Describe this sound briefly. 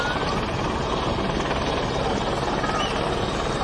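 AgustaWestland AW101 Merlin helicopter flying past low.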